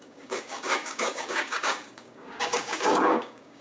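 Hand bone saw (a red-handled hacksaw-style saw) cutting through pork spare-rib bones in back-and-forth strokes, a quick run of light strokes followed by a few heavier ones. A sharp knock comes just before the end.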